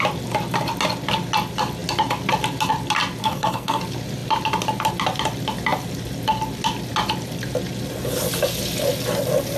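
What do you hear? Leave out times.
Ground corn frying in melted butter in a pot, sizzling steadily while it is stirred with a wooden spoon.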